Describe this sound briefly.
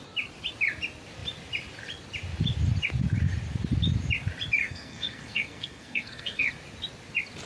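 Small birds chirping.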